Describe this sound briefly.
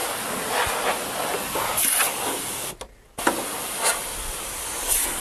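High-pressure washer jet hissing steadily as it sprays the steel chassis and underside of a truck, water spattering off the metal.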